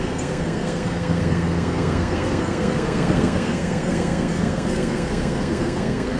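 Steady hum of a stopped Shizuoka Railway electric commuter train waiting at the platform with its doors open, its onboard equipment running, with a low tone that comes and goes.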